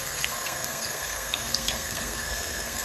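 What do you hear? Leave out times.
Thick floured salt-cod steaks frying gently in oil that is kept not too hot: a steady low sizzle with sparse crackles.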